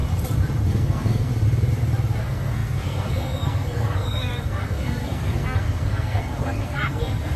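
Busy market ambience: a steady low rumble under indistinct voices of people talking, the voices clearer in the second half.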